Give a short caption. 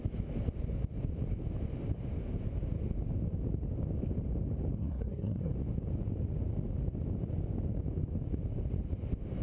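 Wind rushing over the camera microphone of a paraglider in free flight: a loud, steady low rumble that gusts.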